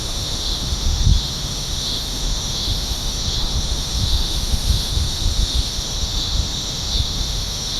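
Steady high-pitched insect chorus of crickets or cicadas, pulsing gently. Wind rumbles on the microphone now and then, loudest briefly about a second in.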